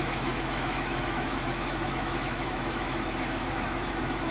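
Diesel engine of a 140-tonne railway breakdown crane running steadily.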